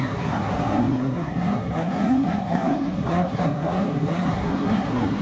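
Ford Mustang's engine held at high revs during a burnout, its spinning rear tyres smoking on the asphalt. The engine note wavers up and down without letting off.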